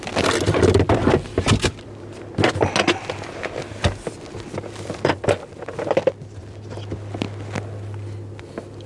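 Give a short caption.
Camera gear handled inside a car: a series of sharp plastic clicks and knocks from a lens cap and a hard-shell equipment case being worked, with handling and fabric rustle in between.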